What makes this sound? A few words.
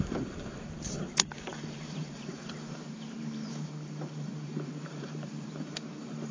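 trolling motor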